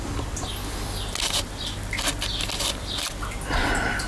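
A few sharp clicks and taps, the loudest about one and a half seconds in and again near three and a half seconds, over a faint steady background: handling noise from the camera as it is zoomed in.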